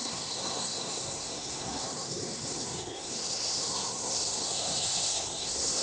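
Quadcopter drone hovering, its spinning rotors making a steady high hiss that grows a little louder in the second half.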